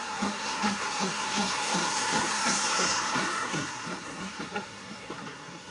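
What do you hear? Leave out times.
BR Standard Class 4 2-6-4 tank locomotive No. 80104 pulling away with its train, its exhaust beating steadily and quickening slightly.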